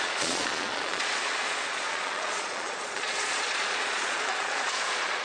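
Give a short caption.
Ice hockey played in an echoing indoor rink.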